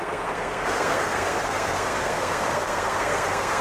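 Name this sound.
wind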